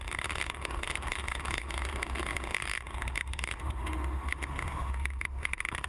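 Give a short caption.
Wind buffeting a moving action camera's microphone with steady road rumble, a constant low rushing noise while riding along a road at speed.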